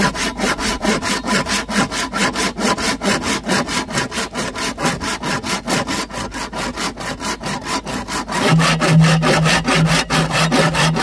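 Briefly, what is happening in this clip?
Hand saw cutting through wood in steady, rapid back-and-forth strokes.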